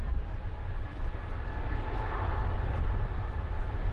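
Airbus A321neo's CFM LEAP-1A turbofans at takeoff thrust during the takeoff roll: a steady rumble with a steady whine above it.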